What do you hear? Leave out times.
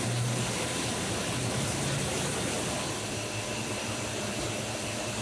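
Steady background hiss with a faint low hum.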